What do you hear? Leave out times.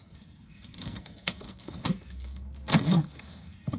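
A knife slitting packing tape on a cardboard box, a run of irregular crackles, clicks and scrapes.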